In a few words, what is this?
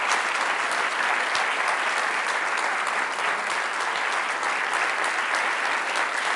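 audience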